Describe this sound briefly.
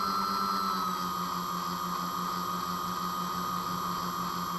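The twin motors and propellers of an RC airplane whine steadily in flight, heard close up from the plane's onboard camera.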